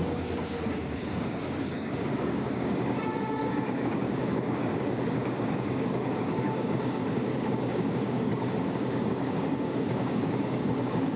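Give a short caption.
Passenger train running through a station at speed.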